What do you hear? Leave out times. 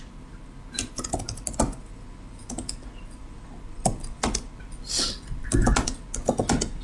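Typing on a computer keyboard: scattered single key presses and clicks.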